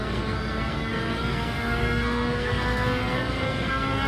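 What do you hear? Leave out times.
Siemens Vectron-family electric locomotive's traction converters and motors whining as it gathers speed: several tones climbing slowly in pitch together over a low rumble, growing louder.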